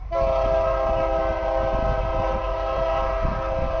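Air horn of an approaching BNSF diesel locomotive, one long steady blast sounding a chord of several notes that starts about a third of a second in.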